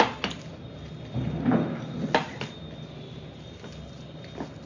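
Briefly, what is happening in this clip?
Hands kneading crumbly chhena with sugar on a glass plate, the curd rustling softly, with a few sharp clicks of the hand knocking the glass.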